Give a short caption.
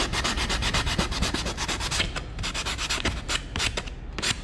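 Sandpaper rubbed by hand over a wooden picture frame in fast back-and-forth strokes, sanding off dried wood filler under firm pressure.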